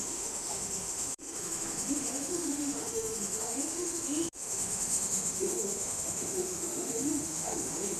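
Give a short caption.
Steady high-pitched chirring of insects, like crickets, continuing throughout.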